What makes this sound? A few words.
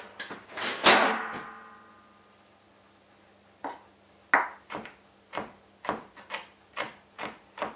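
knife chopping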